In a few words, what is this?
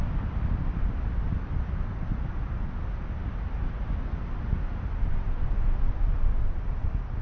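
rocket launch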